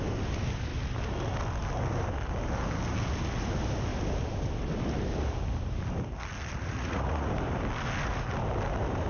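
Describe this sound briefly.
Wind rushing over the microphone of a head-mounted action camera as a skydiver flies under an open parachute.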